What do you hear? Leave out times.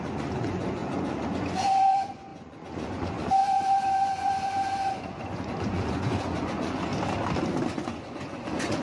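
Miniature steam locomotive running steadily along its track.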